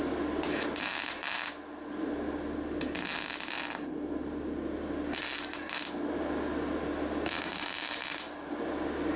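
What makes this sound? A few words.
welder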